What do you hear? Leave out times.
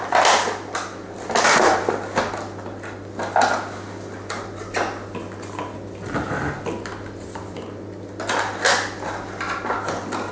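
Cardboard box and plastic packaging of a Nerf blaster being handled and unpacked, in irregular bursts of rustling and crinkling.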